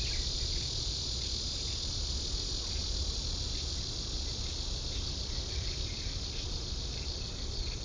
Cicadas sound, Traffic Sound, Birdsong sound, Windbreaks
Sony PCM D50+ Soundman OKM II
Yilan County, Taiwan, 26 July